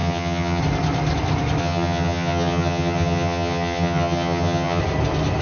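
Engine running steadily: a continuous low rumble with a steady whine above it.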